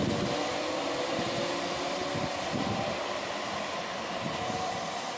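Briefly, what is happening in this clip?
Merseyrail PEP-type electric multiple unit pulling away: a steady electric whine from its traction equipment over running noise, with a couple of low thumps from the wheels on the track.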